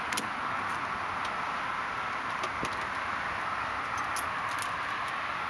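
Driver's door of a BMW E36 M3 being opened: a few sharp clicks and knocks from the latch and handling over a steady background hiss.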